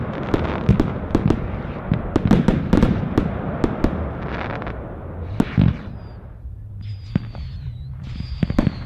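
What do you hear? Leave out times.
Fireworks going off in rapid succession: a dense run of sharp bangs and crackles from launches and bursting stars.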